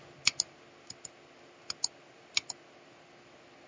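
Computer keyboard spacebar pressed about four times, each press a faint pair of clicks, with near silence between.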